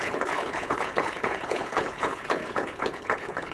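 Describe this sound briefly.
Audience applause.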